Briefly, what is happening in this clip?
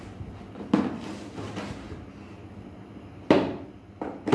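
A cardboard box knocked and bumped about on a laminate floor by a toddler: a series of about seven irregular hollow thumps.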